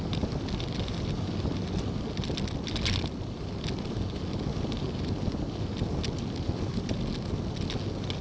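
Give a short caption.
Wind buffeting the microphone of a camera on a moving bicycle, over a steady rumble of tyres on pavement, with scattered light ticks and rattles.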